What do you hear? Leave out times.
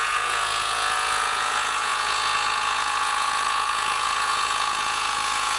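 Bosch 12V brushless cordless impact driver and impact wrench hammering long screws and lag screws into a wooden beam, a steady impacting rattle over the motor's whine.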